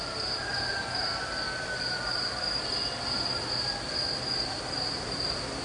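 Cicadas droning faintly: a steady high-pitched hum with a slight even pulse, over a low background rumble.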